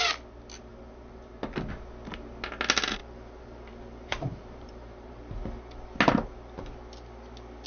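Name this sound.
angle grinder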